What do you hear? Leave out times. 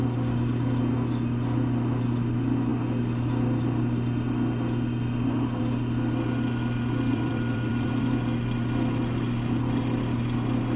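Drill press motor running steadily while a 5/16-inch bit drills through a soft aluminum tube.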